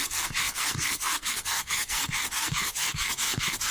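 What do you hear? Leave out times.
Bow drill at work.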